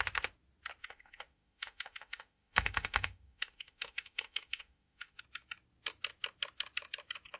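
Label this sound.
keyboard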